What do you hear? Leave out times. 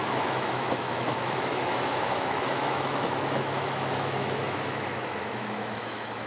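JR Shikoku 2000 series diesel express train passing through the station.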